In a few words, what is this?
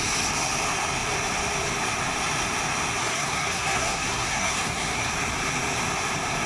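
jet engine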